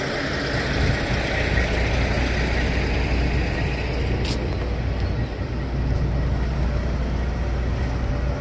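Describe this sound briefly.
Heavy diesel truck engine idling steadily under a constant hiss.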